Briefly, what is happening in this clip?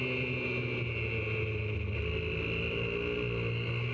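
YCF 125cc four-stroke pit bike engine at racing pace, heard from a camera on the bike: the engine note climbs as it accelerates and falls under braking, again and again.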